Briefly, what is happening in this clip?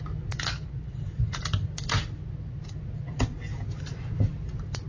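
Clear Scotch tape being torn off and pressed down along the edges of a plastic jewelry bag on a card: irregular sharp clicks, snaps and crinkles, some loud, over a faint steady low hum.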